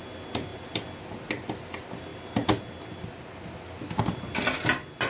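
Screwdriver clicking and scraping against a plastic fire alarm horn strobe as a mounting screw is worked in, with a few separate clicks. Near the end comes a quick run of louder plastic clatters as the device's cover comes off.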